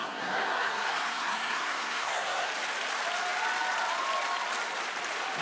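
Studio audience laughing and applauding, starting suddenly and holding steady, with a few high voices of laughter over the clapping.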